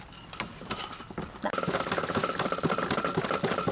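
Hands pressing and turning chicken breasts in dry breadcrumbs on steel trays: a crisp crunching and crackling of crumbs, sparse at first and much louder and busier from about two seconds in.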